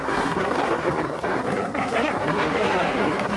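Steady wind buffeting the microphone, a dense even rush of noise with no tone in it.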